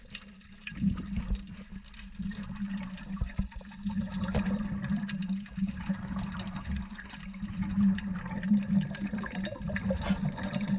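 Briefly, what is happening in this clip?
Underwater recording of scuba divers breathing through their regulators: exhaled air bubbling and rushing in surges over a steady low hum.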